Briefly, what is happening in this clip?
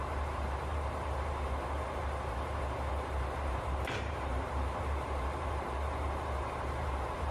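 KiHa 40 and KiHa 47 diesel railcars idling at a station platform, a steady low engine rumble.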